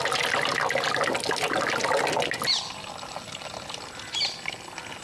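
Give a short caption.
Blended mint juice poured through a strainer.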